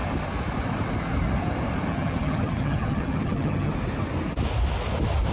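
Atlantic Ocean surf washing onto the beach, with wind buffeting the microphone in gusty low rumbles.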